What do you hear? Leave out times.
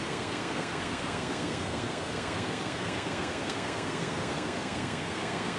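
Water rushing steadily over a river's falls and rapids.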